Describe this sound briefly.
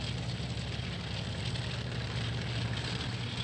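Tracked armored personnel carriers driving in a column: a steady low engine drone under a dense rumbling hiss.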